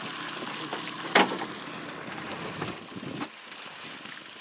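Small boat under way on open water: a steady rush of wind and water noise, with one sharp knock about a second in. The sound stops abruptly near the end.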